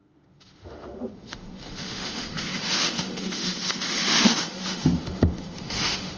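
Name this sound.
bubble wrap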